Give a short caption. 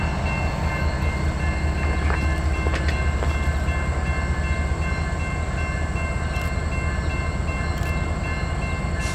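Approaching train, its locomotive rumble deep and growing steadily louder.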